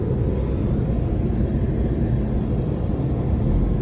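Car engine and tyre noise heard from inside the cabin: a steady low rumble.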